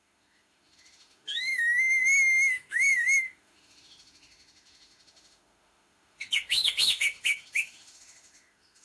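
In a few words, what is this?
thrush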